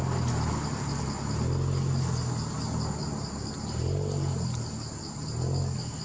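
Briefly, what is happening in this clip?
Insects buzzing steadily in a high drone.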